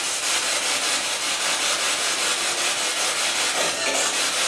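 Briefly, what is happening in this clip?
Spirit box sweeping through radio stations: a steady hiss of radio static with a fast, regular choppiness from the scanning.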